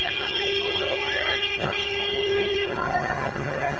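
A vehicle horn held down in one long steady note, briefly broken just under two seconds in and stopping about three seconds in, over the voices of a gathered crowd.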